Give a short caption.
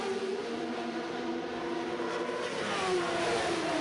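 Sport motorcycle engines at full throttle on a race track's main straight. Their pitch climbs through each gear and drops back at every upshift.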